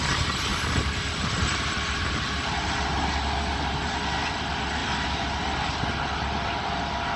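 Diesel locomotive at the rear of a freight train of empty coal wagons drawing away, its engine drone steady and slowly fading. The louder rumble of the passing wagons drops away just as it begins.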